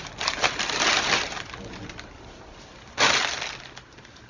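Packaging crinkling and rustling as swimwear is handled: a run of noisy bursts in the first second and a half, and one more about three seconds in.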